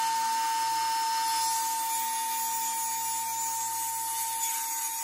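A steady high-pitched electrical hum, one unchanging tone with a faint low hum beneath it.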